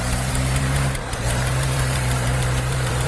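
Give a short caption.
Tractor engine sound running at idle.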